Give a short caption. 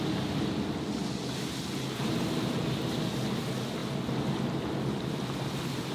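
Chicken deep-frying in oil in a cast-iron cauldron: a continuous sizzle that swells and eases, over a steady hum.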